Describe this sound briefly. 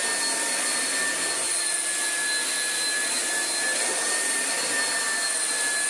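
Oreck XL upright vacuum cleaner running loud and steady, a high-pitched whine over a rush of air, its pitch wavering slightly. It runs smoothly after restoration.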